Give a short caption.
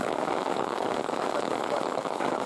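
Steady hiss of heavy rain, blended with the broad rush of a Boeing 777-300ER's GE90 jet engines as the airliner rolls out after landing.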